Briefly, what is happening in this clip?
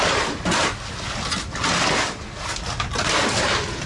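Shovels scraping through a sand, gravel and cement mix in repeated rough strokes at irregular spacing, over a faint low hum.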